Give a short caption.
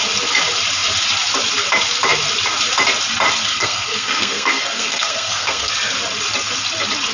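Chopped onion and garlic sizzling in hot oil with cumin and mustard seeds, being sautéed until they turn reddish. A metal spatula scrapes and clicks against the pan as it stirs.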